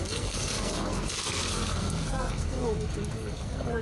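A short rustle of citrus leaves and branches, about a second in, as a lime is pulled off the tree by hand.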